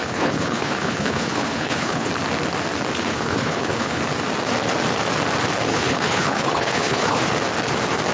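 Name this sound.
rain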